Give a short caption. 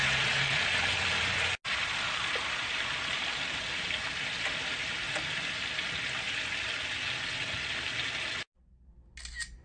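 Redfish fillets sizzling as they fry in hot oil in a pan, a steady hissing sizzle.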